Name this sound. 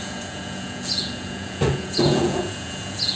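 bird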